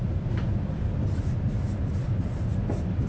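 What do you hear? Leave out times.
Dry-erase marker writing on a whiteboard, a few short strokes heard over a steady low room hum.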